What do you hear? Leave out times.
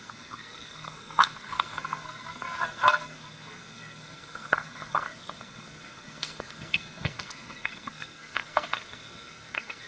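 Light plastic clicks, taps and rustling as the cell holder of a Makita 18 V lithium-ion battery pack is handled and turned over in the hands. The taps come in small clusters.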